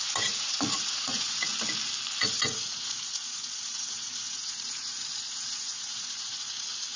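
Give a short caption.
Eggs, ham and onions sizzling in a metal skillet.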